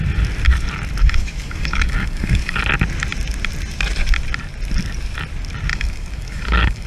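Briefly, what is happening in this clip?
Skis hissing and scraping over soft, tracked-up snow during a downhill run, with irregular crackles and heavier knocks over bumps. A low rumble of wind buffets the camera microphone.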